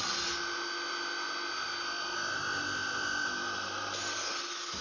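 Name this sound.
boring machine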